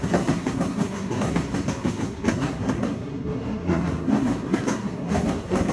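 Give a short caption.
Freight train cars rolling past close by: a steady rumble of steel wheels on the rails with a continuous clickety-clack from the wheels crossing the rail joints.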